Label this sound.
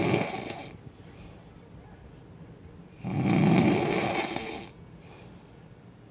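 snoring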